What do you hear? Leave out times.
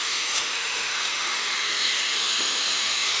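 Electric hair clippers buzzing steadily as they cut hair very short.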